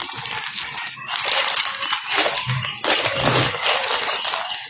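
Thin plastic packaging crinkling and rustling as it is handled, in irregular bursts, loudest about one and a half seconds in and again after three seconds.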